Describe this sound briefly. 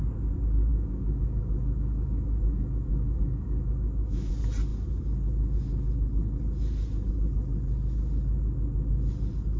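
Opel Astra H on the move: a steady low rumble of engine and road noise.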